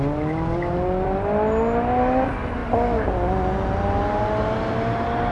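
A vehicle engine accelerating in street traffic, its pitch rising steadily. About two and a half seconds in it breaks and dips briefly, like a gear change, then rises slowly again.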